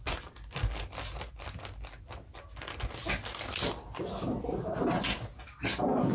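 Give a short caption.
Irregular light knocks and clicks as stamps and paper are handled at a craft table.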